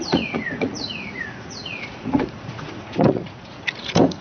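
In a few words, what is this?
hose spray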